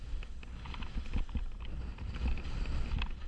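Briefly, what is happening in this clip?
Skis hissing and scraping through slushy spring snow in repeated turns, with wind rumbling on the microphone.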